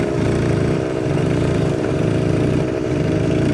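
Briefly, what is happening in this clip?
ATV (quad bike) engine running under throttle as it is ridden over rough grass.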